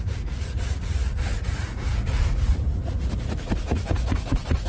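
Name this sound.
spray bottle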